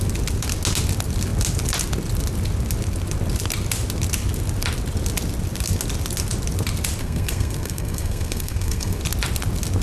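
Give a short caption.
Wood fire burning with steady, irregular crackling and sharp pops over a low, even rumble.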